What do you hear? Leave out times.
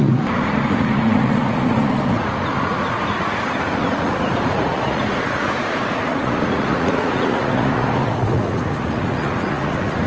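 Road traffic.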